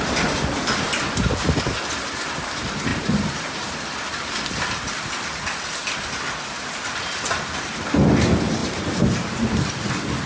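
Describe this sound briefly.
Heavy rain mixed with hail falling steadily on lawn and roofs in a thunderstorm.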